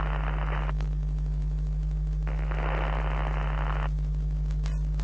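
A steady low electrical hum, with a burst of static hiss that stops about a second in and a second burst from about two and a half to four seconds in.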